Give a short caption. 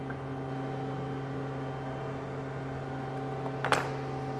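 Steady electrical hum.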